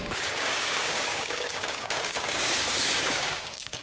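Ice cubes tumbling and rattling into a disposable aluminium foil pan around a whole boiled chicken, right beside a microphone clipped to the pan. It makes a loud, continuous crackling clatter for about three seconds and stops shortly before the end.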